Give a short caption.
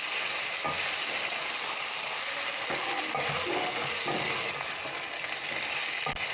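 Steady sizzle of food frying in a pan, with a few light clicks and taps scattered through it.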